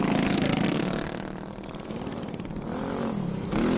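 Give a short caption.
Minibike engines running hard and revving as several bikes race on a dirt track. The pitch rises and falls and the sound swells as the bikes accelerate and pass.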